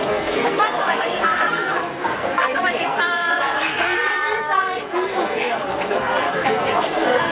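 Crowd of fans talking and calling out all at once, many voices overlapping, with some high-pitched calls in the middle.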